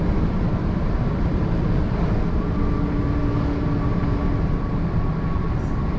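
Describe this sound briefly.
Heavy truck driving, with a steady engine drone and road rumble. The engine note shifts to new pitches a few times as speed and gears change.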